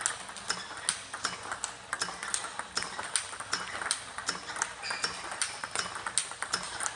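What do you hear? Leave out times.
Table tennis balls clicking in a fast, regular rhythm as a ball robot feeds a player: ball launches, hard bounces on the table and forehand hits off the paddle.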